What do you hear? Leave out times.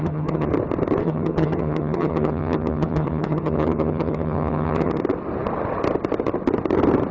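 Aerial fireworks display.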